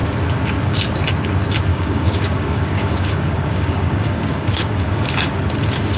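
Close-up chewing of raw cucumber slices, with a few crisp, irregular crunches over a steady low hum.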